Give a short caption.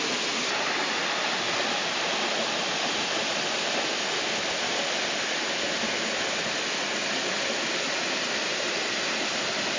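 Steady rushing hiss of a waterfall pouring down into its river pool.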